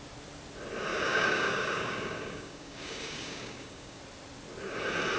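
Slow, deep human breathing, close to the microphone, during a held yoga stretch: two long breaths of about two seconds each, with a quieter breath between them.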